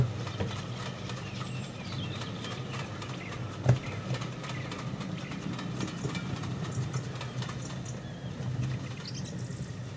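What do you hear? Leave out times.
Recorded railway sound of a train rolling past, with a few sharp clicks and birds chirping.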